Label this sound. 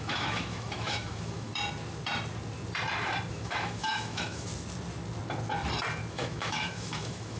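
spatula on griddle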